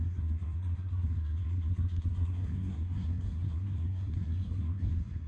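Steady low rumble of an idling engine, which fades away right at the end.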